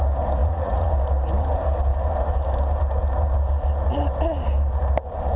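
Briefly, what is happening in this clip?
Steady wind rush and low rumble buffeting the microphone of a handlebar-mounted action camera on a road bike riding along asphalt.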